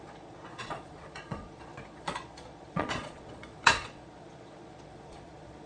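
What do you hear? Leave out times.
Kitchen clatter: a string of separate clinks and knocks of dishes and utensils being handled.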